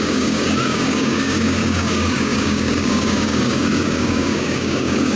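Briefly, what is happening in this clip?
Several quarter midget race cars racing around a small oval, their small engines making a steady buzz. The engine pitch rises and falls a few times as cars pass.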